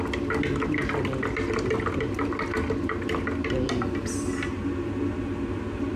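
Wooden stirrer swirling juice in a glass pitcher, knocking against the glass about three or four times a second with the sloshing of the liquid. The knocking stops about four seconds in.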